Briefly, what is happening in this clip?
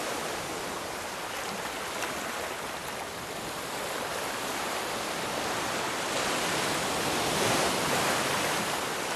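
Ocean surf: waves washing in and breaking.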